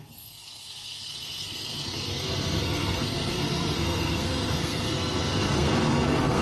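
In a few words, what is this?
extraction fan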